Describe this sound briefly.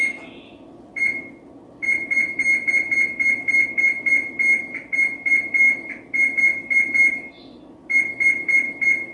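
Oven control panel on a kitchen range beeping as its keys are pressed to set the cooking time.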